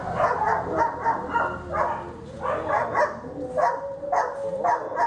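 Detection dog, a Belgian Malinois, giving short whines and yips in quick succession, about four or five a second, while sitting with its nose to the wall in its indication on the odour.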